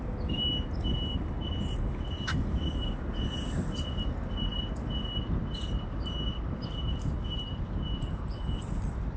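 A high chirp on one pitch, repeating evenly about twice a second, over a steady low outdoor rumble; one sharp click about two and a half seconds in.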